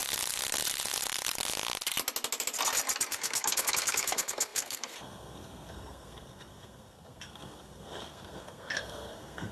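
Ratchet wrench running in the 14 mm caliper bolts on a rear disc brake: a rapid, dense ratcheting at first, then a fast, even run of clicks that stops about four and a half seconds in, followed by a few faint handling clicks.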